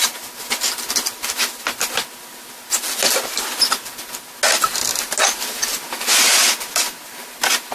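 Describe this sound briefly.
Hands dismantling an LCD panel, working its thin metal frame and edge rail: irregular scraping and rustling with light metallic clicks and taps.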